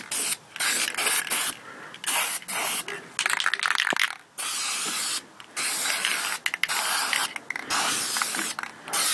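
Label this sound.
spray paint can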